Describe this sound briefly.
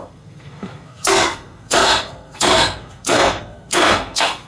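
Small sledgehammer striking the spine of a steel machete test blade, driving its edge down through a 2x4 clamped in a vise.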